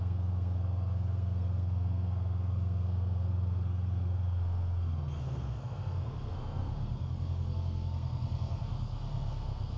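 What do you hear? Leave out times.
2005 Subaru Impreza WRX STI's turbocharged 2.5-litre flat-four engine running at a steady speed on a chassis dyno, turning the rollers.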